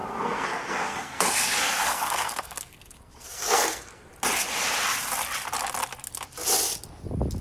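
Crunching, rattling handling noise in uneven bursts with short pauses, as plastic Dutch buckets are worked on by hand. Near the end a heavier rattle sets in as a hand digs into a bucket of expanded clay pebbles.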